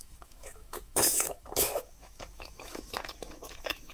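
Close-miked chewing of a spoonful of Afghani paneer in creamy gravy: a run of wet mouth clicks and smacks, with two short, louder rushes of noise a second or so in.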